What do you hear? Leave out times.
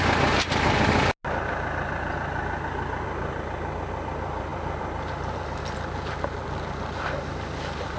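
Engines running: a steady engine during a ride through the woods behind a Massey tractor.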